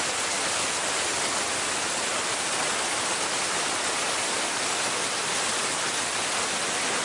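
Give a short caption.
Wind rushing over the camera microphone during wingsuit flight: a loud, steady hiss of airflow with no change in it.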